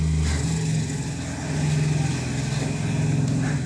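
A low, steady rumble with a hum, loudest in the first second and then holding level, in the manner of a motor or vehicle engine running.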